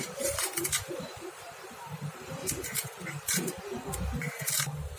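Knife cutting set halwa in a stainless steel plate: scattered light clicks and scrapes as the blade touches the steel, with muffled handling noise.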